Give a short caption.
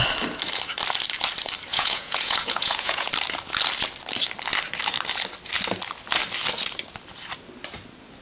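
Foil Pokémon booster pack wrapper crinkling and crackling in the hands as it is torn open.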